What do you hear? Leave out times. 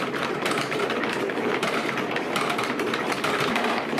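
Many marbles rolling and clattering down a Trix Track marble run, a dense stream of clicks and rattles as they run along the curved track pieces and knock together at the bottom.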